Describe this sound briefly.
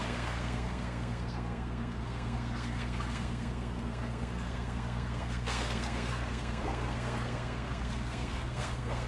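Small waves lapping and slapping against a concrete harbour wall.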